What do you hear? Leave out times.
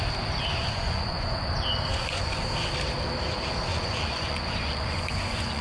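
Steady chorus of insects such as crickets, one constant high-pitched drone, over a low rumble.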